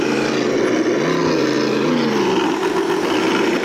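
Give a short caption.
Electric 1/10-scale RC crawlers' motors and gear drives whining steadily as they crawl over the course.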